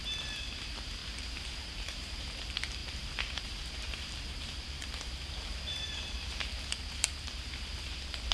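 Scattered ticks and crackles in dry oak-leaf litter, acorns dropping from the oaks and wild turkeys scratching and stepping through the leaves, like light rain pattering. Beneath it runs a steady low wind rumble, and a short high chirp comes twice.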